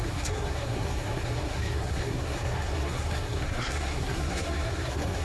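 International semi truck's MaxxForce 13 diesel engine running steadily at highway speed, heard from inside the cab with road and tyre noise. A brief tick sounds about three and a half seconds in.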